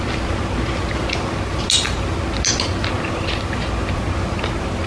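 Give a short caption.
Close-up mouth sounds of eating chicken wings: quiet chewing with a few sharp wet smacks and clicks as she sucks sauce off her fingers.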